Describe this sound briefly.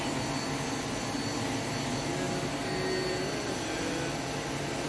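Hankook PROTEC-9NC CNC lathe running, a steady machine hum with cutting noise and flood coolant.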